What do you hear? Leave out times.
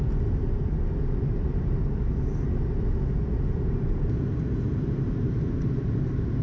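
Steady low rumble of an Airbus A330's engines and rushing air, heard inside the passenger cabin during the approach.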